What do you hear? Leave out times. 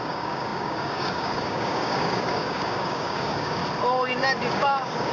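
Steady road and engine noise inside the cabin of a moving car, with a thin steady whine running through it.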